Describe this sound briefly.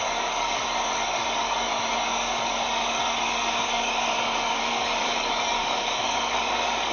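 Heat gun running steadily, an even rush of blown air with a steady motor whine.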